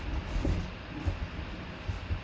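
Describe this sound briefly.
Handling noise of objects being moved and set down: several dull knocks and thumps.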